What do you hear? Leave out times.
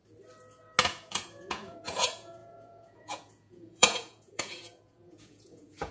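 Stainless steel pot and metal utensils clinking and knocking against a glass baking dish as boiled noodles are tipped and scooped in. There are about a dozen sharp clinks at uneven intervals, some ringing briefly.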